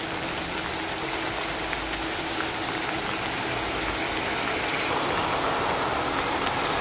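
Steady rain falling, with the hiss of traffic on a wet city street; the hiss grows a little louder about four and a half seconds in.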